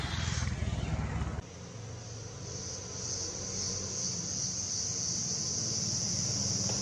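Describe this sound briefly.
Insects droning in a steady high buzz over a low rumble.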